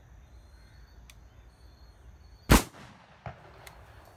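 A single shotgun shot about two and a half seconds in, fired straight up into a tree at doves, with a short echo, followed by a couple of faint clicks.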